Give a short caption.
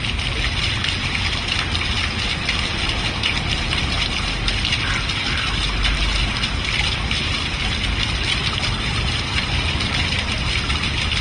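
Small garden fountain's jet of water splashing steadily back into its pool, a continuous even splatter.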